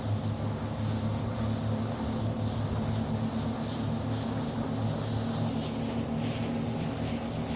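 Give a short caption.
Three Suzuki 300 four-stroke outboard motors running at speed, a steady engine hum under the rush of water and wind.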